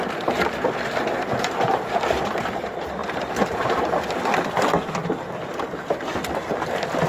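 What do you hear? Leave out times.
Live crabs crawling over one another in a plastic drum, making a steady, dense crackle of many small clicks as their shells and legs scrape together and against the plastic.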